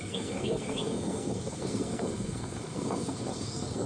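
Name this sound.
bird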